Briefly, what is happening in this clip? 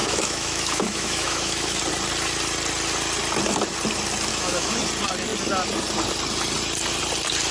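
The small gas engine of a high banker's water pump runs steadily under water rushing through the metal sluice box. Scattered knocks of rocks and gravel come as a bucket of creek material is dumped into the hopper.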